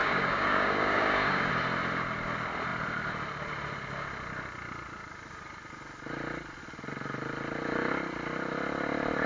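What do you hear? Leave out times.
Off-road motorcycle engine revving up and down repeatedly, its pitch rising and falling over and over.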